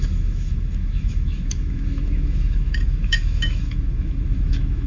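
Dishes and eating utensils clinking during a meal: a few short, sharp clinks, clustered around the middle, over a steady low rumble.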